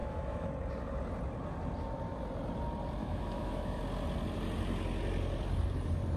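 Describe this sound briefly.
A motor vehicle's engine running close by.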